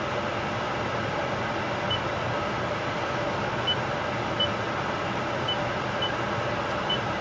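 Toyota Entune 2.5 touchscreen giving a short, high beep for each on-screen key press: about seven beeps at irregular intervals as letters and numbers are tapped in. A steady background hum runs underneath.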